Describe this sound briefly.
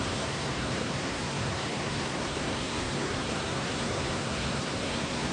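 Milwaukee M18 FUEL 2980-20 brushless cordless 6-inch angle grinder running without pause while its disc cuts into a rusty steel door frame and hinge. It makes a steady, even hiss at an unchanging level. The blade is worn and cutting the steel slowly, the kind of work that overheats the grinder's batteries.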